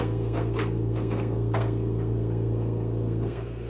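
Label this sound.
machine hum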